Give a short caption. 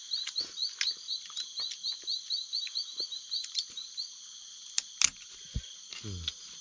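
Night insect chorus.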